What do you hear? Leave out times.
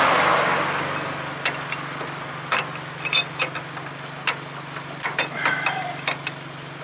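Ratchet wrench clicking in short irregular runs, with metal tools clinking, as the screw of a ball joint press is cranked tighter to press a ball joint into a truck's suspension arm. A short rush of noise opens it, and a steady low hum runs underneath.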